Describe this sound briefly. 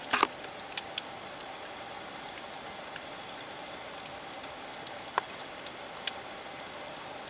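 Underwater reef ambience.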